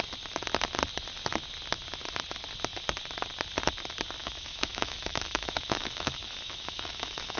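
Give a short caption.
Steady rain hiss with a constant high whine over it.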